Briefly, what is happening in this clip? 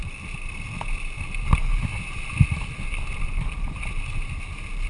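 Mountain bike riding down a dirt singletrack: a steady rumble of tyres over the trail, with scattered sharp clicks and knocks as the bike rattles over bumps.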